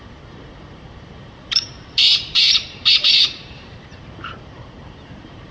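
Black francolin (kala teetar) giving one call about one and a half seconds in: a short lead note, then four loud notes in two quick pairs, lasting under two seconds. A faint single note follows about a second later.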